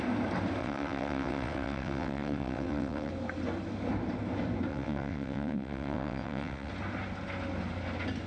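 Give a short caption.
Diesel-powered heavy machinery, a crawler crane and an excavator working riprap from a barge, running steadily with a constant low hum. Irregular clanks and knocks of rock and steel and a few brief squeaks sound over it.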